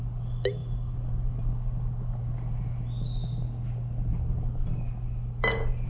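A steady low hum with a single sharp clink about a second in and another click near the end.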